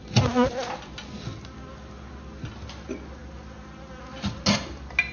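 Honey bees buzzing steadily in the air close around, a disturbed colony that is stinging. A brief louder sound comes about half a second in and a sharp knock about four and a half seconds in.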